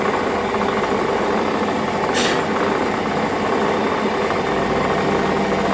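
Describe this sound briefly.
Warco metal lathe running while a boring bar cuts inside a bore.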